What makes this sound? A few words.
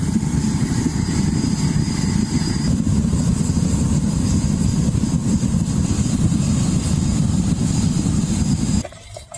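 furnace burner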